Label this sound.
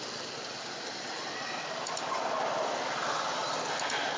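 vehicle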